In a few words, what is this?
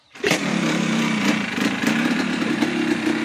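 motorcycle engine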